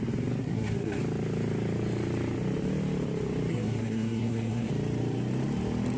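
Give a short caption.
Passenger train of K3 economy coaches running past at the crossing: a steady rumble of wheels on the rails with dense clattering from the wheels.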